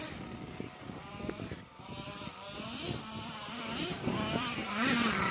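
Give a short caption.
Radio-controlled model car driving on a snowy track, its motor whine rising and falling in pitch with the throttle.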